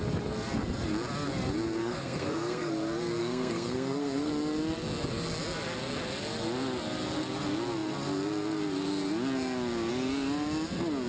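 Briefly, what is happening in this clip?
Several mopeds' small two-stroke engines racing, whining with a pitch that keeps rising and falling as they rev, often two engines heard at once.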